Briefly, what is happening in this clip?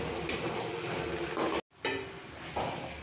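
Chicken and potato curry sizzling in a steel kadai as it is stirred, with a few sharp clicks of the spatula against the pan.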